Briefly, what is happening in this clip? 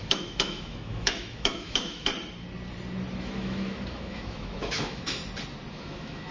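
Irregular sharp metallic taps and knocks of tools striking metal, some with a brief ring.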